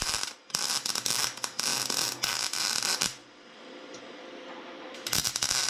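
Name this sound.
welder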